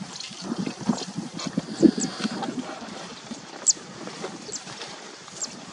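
African elephants moving through grass close by: irregular rustling and crunching of grass and heavy footfalls. Short high chirps come in now and then.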